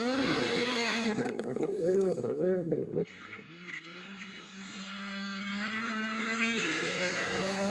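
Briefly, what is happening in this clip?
Škoda Fabia R5 rally cars at full throttle on gravel, the turbocharged four-cylinder engines revving hard, their pitch climbing and dropping with the gear changes, and the tyres scrabbling on loose gravel. Several passes are cut together, so the sound changes abruptly a few times.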